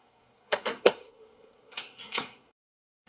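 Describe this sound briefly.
Kitchenware clatter: light clinks, taps and knocks of dishes, a small pot and utensils being handled.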